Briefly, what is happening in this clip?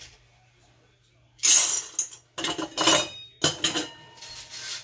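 Dry beans scooped with a metal measuring cup and poured through a stainless steel funnel into glass canning jars: bursts of rattling beans on metal and glass, with clinks of the cup on the funnel, repeated several times with short pauses.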